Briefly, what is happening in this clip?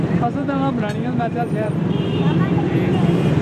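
Street traffic with a small engine running steadily close by, and people talking over it.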